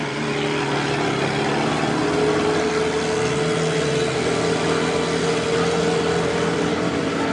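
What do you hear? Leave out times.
Off-road vehicle engines revving hard while driving through mud.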